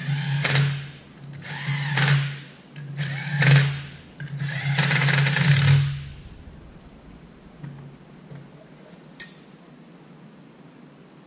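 Cordless power driver running bolts in, in four bursts that each get louder before they stop, tightening an A/C compressor onto its adapter bracket. A single sharp click about nine and a half seconds in.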